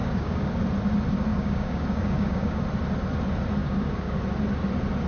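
Furnace blower motor and blower wheel running with a steady low hum.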